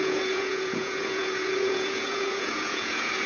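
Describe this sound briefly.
Cordless stick vacuum cleaner running steadily, its handheld motor unit worked low over the floor.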